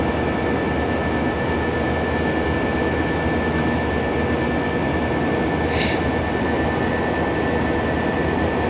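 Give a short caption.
Steady cabin noise of an Airbus A319 climbing after takeoff: jet engine drone and rushing airflow with a few steady whining tones, unchanging in level.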